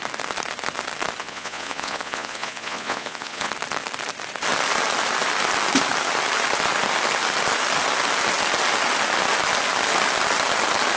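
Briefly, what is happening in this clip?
Heavy rain falling steadily on a tarp, an even hiss.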